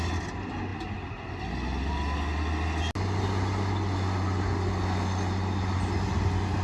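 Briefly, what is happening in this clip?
Bulldozer's diesel engine running under load with a steady low drone.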